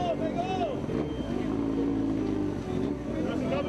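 People talking over the steady hum of idling motorcycle engines, with one voice clearest in the first second.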